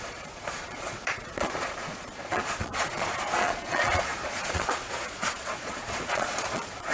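A foam packing insert being lifted out of a cardboard box and handled: scattered rubs, rustles and scrapes of packaging, the loudest one near the end.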